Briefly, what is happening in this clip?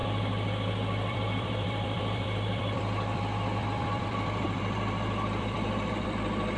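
Perkins diesel engine of a 20 kVA canopy generator set running at a steady speed, a constant low hum.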